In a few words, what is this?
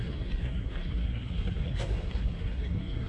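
bicycle tyres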